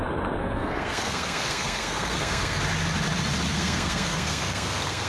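Heavy rain pouring steadily, a dense even hiss. A low rumble swells and fades around the middle.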